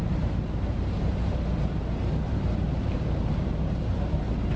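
Wind buffeting the microphone, a loud steady low rumble, with sea and ship noise beneath it.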